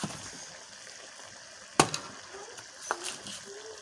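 Vegetable curry hissing and simmering in an aluminium kadhai, with a sharp clink about two seconds in and a lighter one about a second later.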